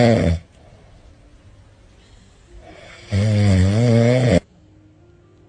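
A cat snoring loudly in its sleep: one snore ends just under half a second in, and a second snore of a little over a second comes about three seconds in, quieter in between.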